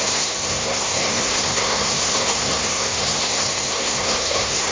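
Lorenzetti Futura electric shower running: a steady spray of water from the shower head, with a faint low hum underneath. Only a small noise.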